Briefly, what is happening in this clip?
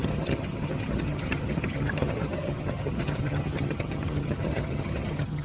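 Shabu-shabu broth bubbling at a boil in the pot, a steady crackling patter with a few light clicks.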